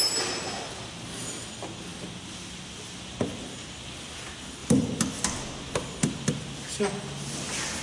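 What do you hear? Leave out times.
Scattered metal clinks and knocks as the engine's front cover and its bolts are fitted by hand.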